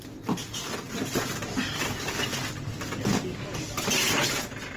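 Cardboard and styrofoam packing being handled and pulled out of a box: scattered knocks, a sharp knock about three seconds in, and a longer scraping rustle of foam against cardboard about a second later.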